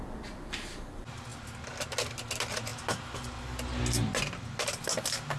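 Plastic wiring duct and DIN-rail panel components (contactors, relays) being lifted and set down on a galvanised steel mounting plate: a string of sharp clicks and knocks, coming thicker in the second half.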